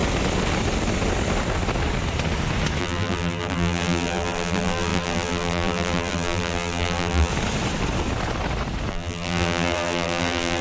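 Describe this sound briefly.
Racing kart engine heard from onboard at speed, its pitch rising and falling with the throttle through the corners, with wind buffeting the microphone.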